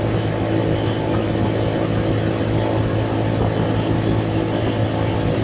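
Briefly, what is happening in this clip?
Motorcycle engine running steadily at cruising speed, with road and wind noise from riding.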